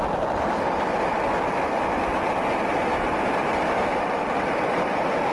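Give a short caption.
Moped engine running steadily as it rides along a street, mixed with heavy wind noise rumbling on the microphone.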